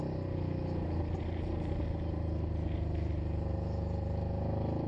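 Supercharged Polaris RZR side-by-side's engine heard from inside the open cab. The revs drop right at the start as it backs off, stay lower through the middle with a rough low drone, then climb again near the end as it accelerates.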